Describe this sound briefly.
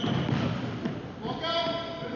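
Live gym sound: a basketball bouncing on a hardwood court, with short sneaker squeaks and players calling out to each other.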